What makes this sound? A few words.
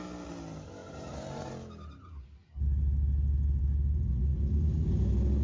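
truck engine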